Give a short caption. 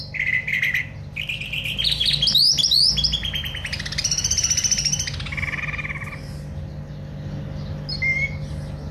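Caged larks singing: a varied run of rapid chirps, whistles and trills in short phrases broken by brief pauses, over a faint steady hum.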